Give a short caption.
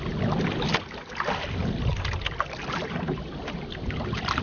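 Wind buffeting the microphone and choppy sea water slapping against the hull of a small fishing boat, with frequent short knocks and splashes over a steady noise.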